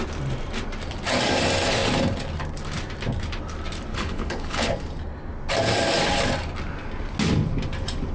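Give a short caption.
Handheld power driver running nuts onto bolts on a steel tool cart.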